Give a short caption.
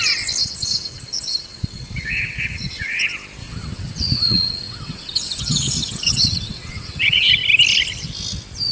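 Several small birds chirping and singing in quick, overlapping phrases of short high notes.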